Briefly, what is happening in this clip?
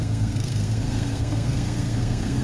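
Quad bike engine running steadily.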